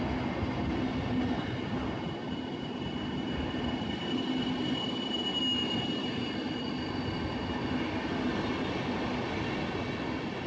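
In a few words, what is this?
passenger train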